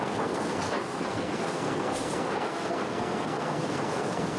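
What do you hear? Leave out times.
Sawmill lumber stacking machinery running: boards and chain conveyors clattering steadily, with frequent sharp knocks of wood on wood and metal.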